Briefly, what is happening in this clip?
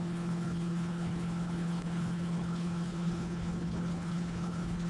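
Motor of a small tour boat running at a steady cruising speed, a constant low drone that holds one pitch.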